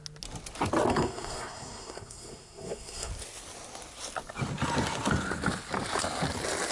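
Rustling and handling noises with scattered clicks and knocks, louder about half a second in and again for a stretch past the middle.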